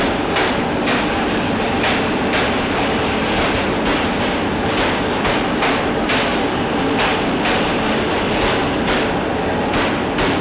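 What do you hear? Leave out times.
Double-deck passenger coaches rolling past a station platform: a steady, loud rumble of the train.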